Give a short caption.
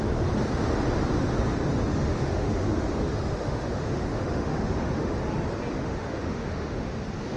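Ocean surf breaking and washing up a sandy beach.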